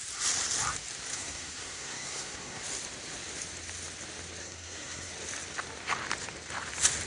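A cat gives one short meow at the very start, then faint rustling, with a few sharp clicks near the end, the last of them the loudest thing heard.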